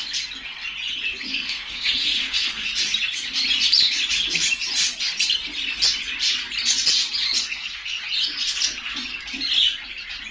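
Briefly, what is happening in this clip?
Small pet parrots chirping and chattering without a break, a dense run of short, high notes.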